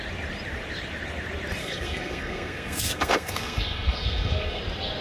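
Steady outdoor background noise with a low rumble, and a short burst of sharp, high bird chirps about three seconds in.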